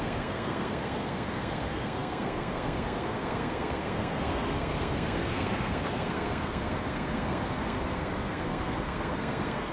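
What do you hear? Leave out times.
Surf breaking and foamy wash running over the sand, a steady rushing noise.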